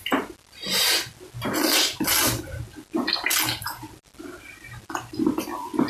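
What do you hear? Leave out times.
Wet, close-up mouth sounds of eating a saucy noodle and shrimp salad by hand.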